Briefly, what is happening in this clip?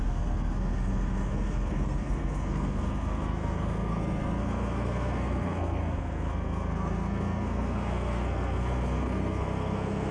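Motorcycle engine running, its rear wheel spinning the pulley of a 220 V AC alternator under test.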